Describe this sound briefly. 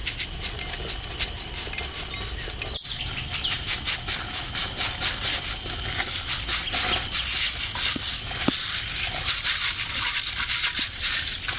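Dried mung beans sliding off a metal tray into a pot of boiling water.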